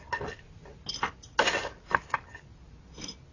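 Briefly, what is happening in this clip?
Wooden spatula stirring and scraping sugar-coated fried ramen pieces around a nonstick frying pan.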